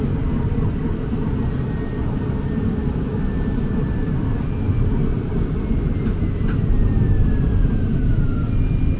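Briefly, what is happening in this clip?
Interior rumble of a Muni Metro light-rail train running along the street.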